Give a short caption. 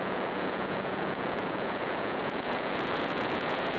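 RC model airplane in flight, heard from its onboard camera: steady, loud wind rush over the microphone mixed with the hum of the E-flite Power 25 brushless electric motor and propeller.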